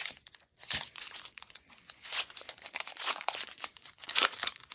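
Trading card booster pack wrapper crinkling as it is torn open and handled: irregular crackles and rustles, loudest about a second in and again near the end.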